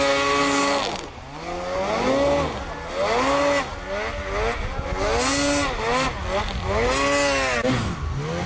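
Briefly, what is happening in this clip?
Snowmobile engines revving up and easing off again and again.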